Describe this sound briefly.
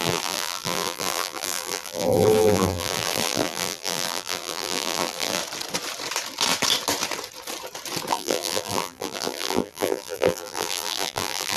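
Shiny metallic gift wrap crinkling and tearing as it is pulled off a cardboard box, in irregular crackles.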